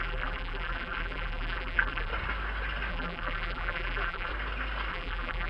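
Steady hiss with a low hum beneath it: the background noise of a security camera's microphone, with one faint tick about one and a half seconds in.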